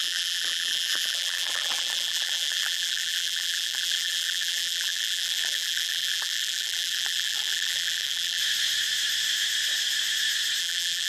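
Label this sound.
insects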